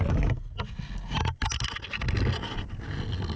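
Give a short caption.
Close, irregular scraping and rustling with several sharp knocks: a climber moving about on a treetop rope-course platform, with leafy branches and climbing gear on the steel cable brushing and knocking.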